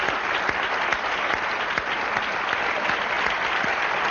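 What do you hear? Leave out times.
A studio audience applauding, with steady clapping from many hands.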